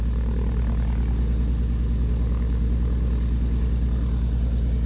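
The left Continental IO-470 engine of a 1959 Cessna 310C idling steadily, shortly after a cold start, heard from inside the cockpit as a loud, even, low running sound with a fast regular pulse.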